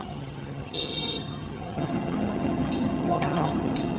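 A short, steady vehicle horn toot about a second in, over street background noise. From about two seconds the background grows louder, with voices.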